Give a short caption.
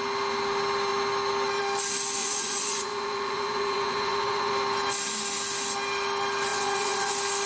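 The 3 kW water-cooled spindle of a CNC router hums steadily at high speed while its bit carves a relief into a wooden board.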